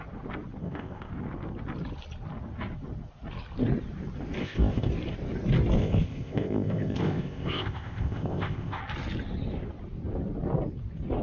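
Wind rumbling on the microphone while a hooked fish thrashes and splashes at the water's surface, the loudest splashes coming about four and a half to five and a half seconds in.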